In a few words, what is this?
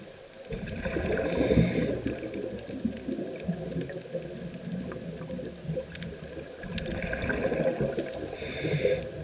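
diver bubbles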